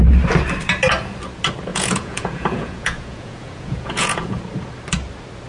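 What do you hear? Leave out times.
Hand screwdriver turning screws into the plastic part of a snowmobile secondary clutch: scattered ratchet-like clicks and small knocks.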